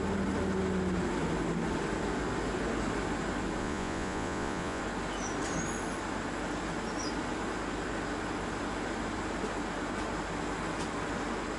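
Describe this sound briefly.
Steady running noise inside a moving electric city transit vehicle, with a low hum throughout.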